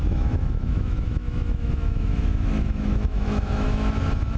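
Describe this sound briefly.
Kawasaki Ninja 650R parallel-twin idling with an even exhaust beat.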